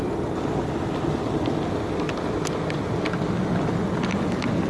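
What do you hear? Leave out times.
HO-scale model train running along the layout's track: a steady low rumble with scattered sharp clicks.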